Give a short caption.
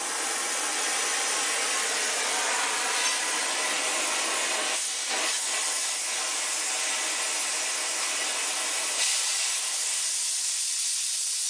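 Harris 43-2 oxy-acetylene torch with a No. 49 cutting head, its flame hissing and roaring steadily as it cuts metal.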